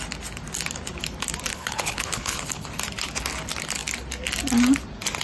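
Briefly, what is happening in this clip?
Thin white wrapping paper rustling and crinkling in quick irregular crackles as it is folded and pressed around a small bouquet of paper flowers.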